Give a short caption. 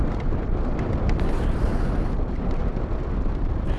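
Wind buffeting the microphone on a moving motorcycle: a heavy, steady rumble, with a few brief surges of hiss.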